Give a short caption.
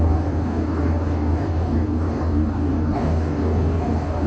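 Steady cabin noise of an Airbus A330-300 in cruise, an even rush of airflow and engine drone.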